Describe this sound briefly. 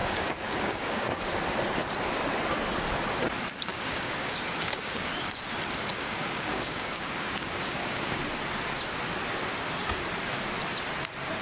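Rural outdoor ambience: a thin, steady high-pitched insect drone over an even background hiss, with many brief, high, falling chirps scattered throughout.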